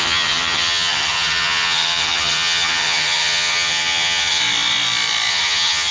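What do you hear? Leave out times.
Angle grinder working steel.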